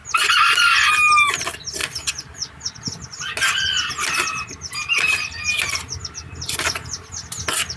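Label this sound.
rooster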